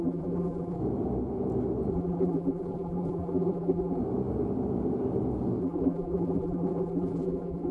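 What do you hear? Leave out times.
De Havilland Canada Dash 8 Q400's Pratt & Whitney PW150A turboprop engine and six-bladed propeller running on the ground, heard from inside the cabin: a steady drone made of several low hums.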